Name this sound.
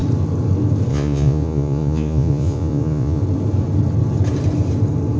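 deep frying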